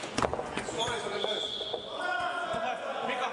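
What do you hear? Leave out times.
Indoor basketball game: the ball bouncing on the sports-hall floor, with players' shouts and talk and short high shoe squeaks, all echoing in the large hall.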